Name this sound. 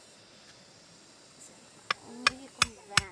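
chopping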